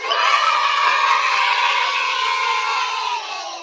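A group of children cheering and shouting together in one long, held cheer that fades out near the end.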